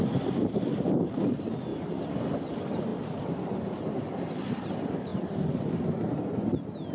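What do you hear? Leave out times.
Vehicle driving along a rough dirt road: a steady rumble of engine and tyres with some wind on the microphone.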